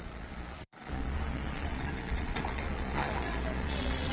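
Heavy diesel engine running with a steady low rumble. The sound drops out for a moment about a second in and comes back louder, with two short sharp knocks a little past the middle.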